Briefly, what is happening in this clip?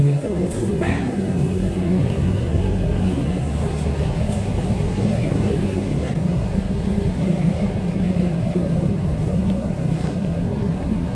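Steady low outdoor rumble with no clear source, such as distant road traffic or wind on the microphone.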